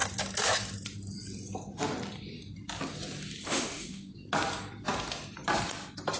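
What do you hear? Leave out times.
Scattered sharp clicks and knocks, irregularly spaced, from light switches and a main power switch being flipped on, over a steady low hum.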